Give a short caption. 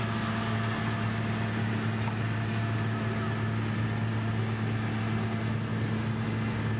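Diesel engines of road-paving machinery, an asphalt paver fed by a dump truck, running steadily with a constant low hum and a few faint clicks and knocks.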